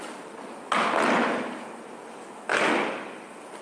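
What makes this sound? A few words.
percussive hits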